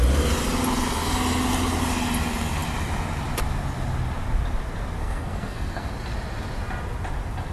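An SUV driving past close by through an intersection: engine hum and tyre noise swell, then fade away over about four seconds, the pitch dropping slightly as it goes by. A single sharp click near the middle.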